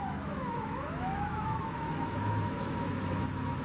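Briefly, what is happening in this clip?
Fire truck sirens on an emergency run.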